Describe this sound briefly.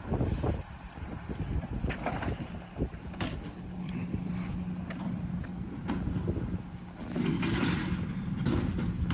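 Peterbilt split-body Heil rear-loader garbage truck's diesel engine running.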